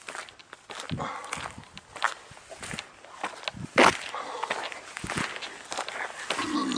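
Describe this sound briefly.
Footsteps of a person walking, heard as irregular knocks and scuffs.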